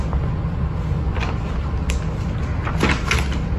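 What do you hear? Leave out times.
Handling noise: irregular light clicks and crinkling rustles of paper and plastic being moved about on a fabric play mat, over a steady low hum.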